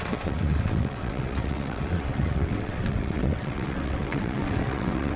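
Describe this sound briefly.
Kubota U35 mini excavator's diesel engine running under load as the hydraulic boom and bucket are worked, with a few short metal knocks.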